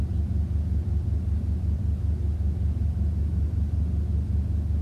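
Steady low rumble of room background noise with no distinct events.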